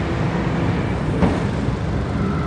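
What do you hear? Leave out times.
Honda Brio's 1.2-litre four-cylinder engine idling steadily, with four sharp clicks and clunks as the hood latch is released and the hood is raised.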